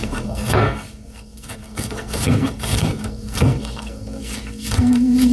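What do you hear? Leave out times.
Kitchen knife shredding a head of cabbage on a wooden cutting board: crisp slicing strokes with irregular knocks of the blade on the board, several of them loud.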